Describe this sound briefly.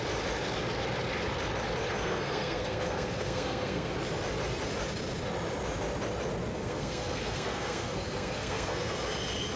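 Diesel-hauled train rolling past: a steady rumble and rattle of wheels on the rails.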